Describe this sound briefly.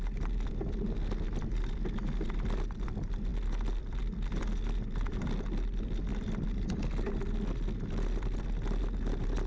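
Steady wind roar buffeting the microphone of a camera on a moving mountain bike, with scattered small rattles and clicks.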